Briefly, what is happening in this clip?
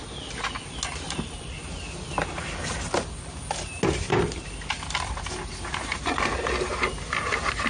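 Hard plastic parts of a battery-operated toy cow clicking and knocking as they are handled and fitted to its body.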